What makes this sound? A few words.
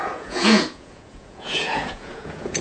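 breathing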